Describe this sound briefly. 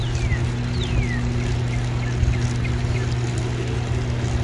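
Steady riding noise from a small electric ride moving along a paved trail: a constant low hum over a noisy rush.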